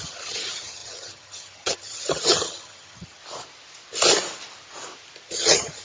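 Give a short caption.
Hands squeezing and kneading slime, making irregular sticky crackles and clicks.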